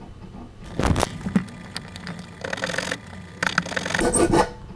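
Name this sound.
file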